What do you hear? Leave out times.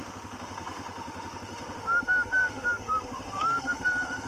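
Dual-sport motorcycle engine running as the bike is ridden slowly along a muddy trail, its revs rising and falling. Repeated short high-pitched chirps come in several bursts over the engine.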